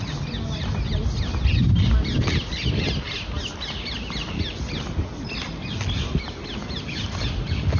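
Many small birds chirping and singing, with dense short calls throughout. Low rumbling bumps on the microphone come and go, loudest about one and a half seconds in.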